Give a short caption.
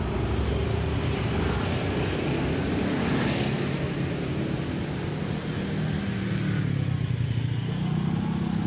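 Street traffic: small motorbike and scooter engines and cars running past close by, a steady engine hum whose pitch rises and falls as vehicles go by.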